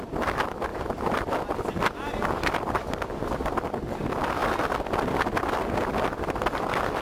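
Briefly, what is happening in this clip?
Wind buffeting the microphone on a warship's open deck, a steady rushing noise with no break.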